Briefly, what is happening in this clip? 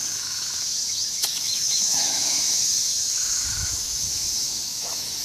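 Steady high-pitched insect chorus chirring without a break.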